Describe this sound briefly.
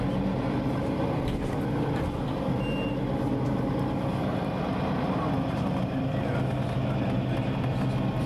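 City bus running along a street, heard from inside.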